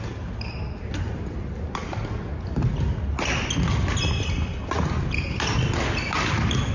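Badminton rally: sharp racket-on-shuttlecock hits and short squeaks of court shoes on the sports-hall floor, echoing in the large hall.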